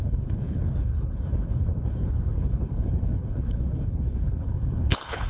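Wind buffeting the microphone, then near the end a single shot from a Smith & Wesson Model 14 .38 Special revolver fired double action. Right after it comes a metallic ringing of several steady tones: a steel target struck at about 100 yards.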